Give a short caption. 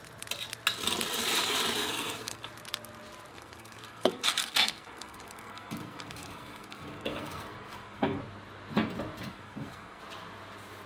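Handling noises at a brick oven: two stretches of rustling and scraping.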